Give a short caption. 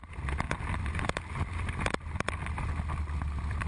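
Honda Rincon 680 ATV's single-cylinder four-stroke engine running under way, its revs rising and falling, with frequent sharp knocks through the run.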